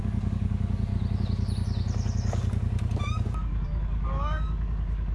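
Polaris RZR side-by-side's turbocharged twin-cylinder engine running steadily at low revs while crawling over rocks. About three and a half seconds in its sound turns deeper and closer, with brief voice sounds over it.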